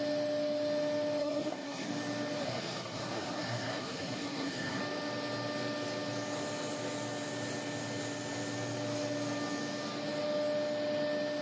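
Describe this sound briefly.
16K20F3S5 screw-cutting lathe running under power: a loud, steady machine whine over a mechanical hum, with no change in speed.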